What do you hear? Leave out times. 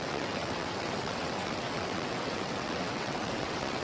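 Fast-flowing Alas River rushing through whitewater rapids between boulders: a steady, unbroken wash of water noise. The current is fairly strong.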